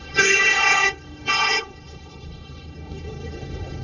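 A vehicle horn honks twice, a longer honk and then a short one, at a steady pitch, over a low background rumble.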